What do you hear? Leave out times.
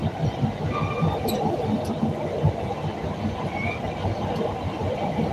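CTA Red Line rail car running along the track, heard from inside the car: a steady rumble with many short low knocks from the wheels.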